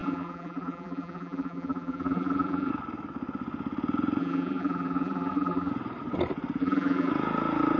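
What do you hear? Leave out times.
Enduro motorcycle engine running at low speed.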